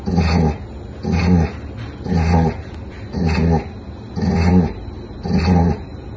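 Golden retriever sick with a tick-borne disease, lying down and letting out a short pitched groan roughly once a second, with each groan as loud as the last.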